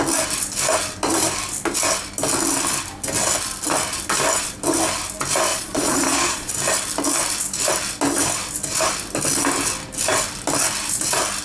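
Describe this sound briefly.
Puffed sago pearls being dry-roasted and stirred in a nonstick frying pan with a spatula.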